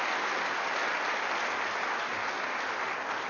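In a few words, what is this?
applause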